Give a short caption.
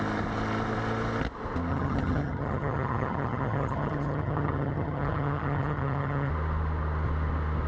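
Fiat Abarth 595's 1.4-litre turbocharged four-cylinder exhaust, heard from beside the rear number plate, as the car accelerates hard through the gears.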